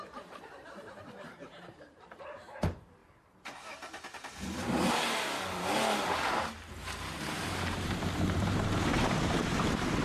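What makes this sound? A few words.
car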